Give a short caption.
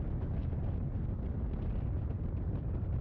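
Loud, steady wind rumble buffeting the microphone, a deep, even roar with no distinct events.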